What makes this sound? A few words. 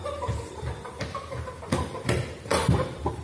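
door and voice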